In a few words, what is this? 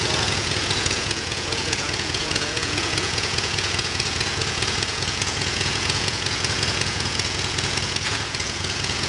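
motorcycle engine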